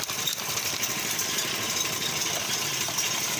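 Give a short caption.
Sugarcane juice machine running steadily, its motor driving the crushing rollers as cane is pressed.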